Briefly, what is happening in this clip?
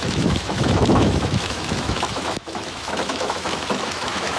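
Heavy rain pouring down steadily, loud, with a dense patter of drops landing close to the microphone.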